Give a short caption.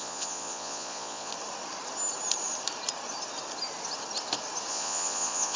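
Wild birds at a feeder: small birds' short, high chirps and calls, with scattered sharp taps and clicks.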